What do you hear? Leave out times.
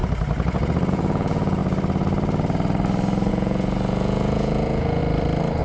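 1970s Moto Guzzi V-twin engine of a chopper under way.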